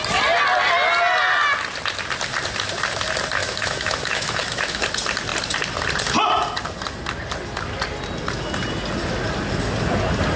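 Many quick footsteps of a yosakoi dance team running across a stage floor. Several voices call out together for the first two seconds, and another short shout comes at about six seconds.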